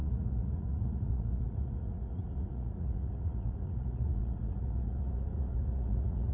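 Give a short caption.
Steady low rumble of road and engine noise heard inside the cabin of a car driving at an even pace on wet asphalt.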